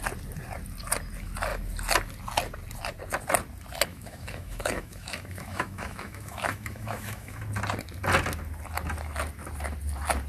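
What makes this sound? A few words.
goat chewing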